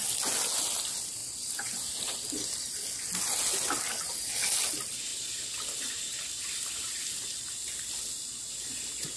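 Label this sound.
watering can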